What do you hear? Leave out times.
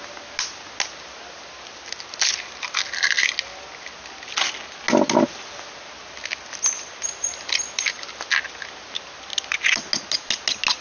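Eggs cracked open over a bowl, with a few scattered sharp taps and clicks.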